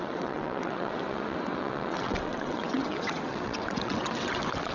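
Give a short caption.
Steady rush of river current.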